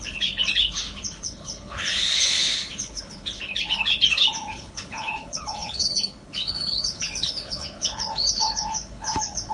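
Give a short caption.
A chorus of many small caged birds chirping: rapid, high-pitched repeated chirps that never stop, with some lower short notes in between.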